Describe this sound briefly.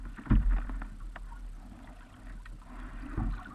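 Kayak paddling on calm river water: the paddle blades dipping and pulling.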